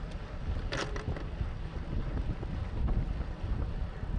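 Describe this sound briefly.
Wind buffeting the microphone of a bike-mounted camera on a road bike riding at speed in a pack, with a steady low rumble and scattered sharp clicks and rattles.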